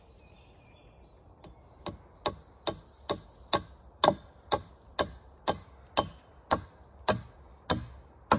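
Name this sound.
wood chopping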